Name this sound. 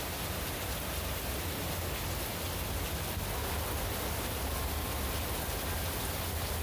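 rain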